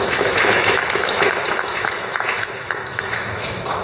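An audience applauding, with single sharp claps standing out from the crowd's clapping. It thins out and dies away near the end.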